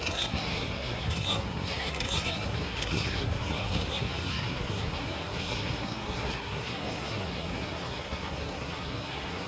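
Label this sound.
surf and seabirds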